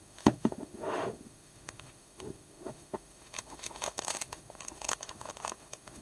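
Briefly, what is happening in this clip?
A clear plastic parts bag crinkling and hard plastic parts clicking as they are handled.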